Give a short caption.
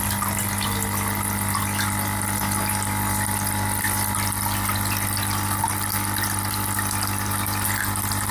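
Aquarium aerator setup: an air pump hums steadily while air bubbles stream up and burst at the surface of the tank water, a continuous fine bubbling and splashing.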